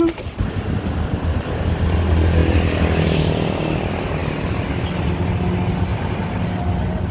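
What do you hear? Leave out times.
Street traffic along a road.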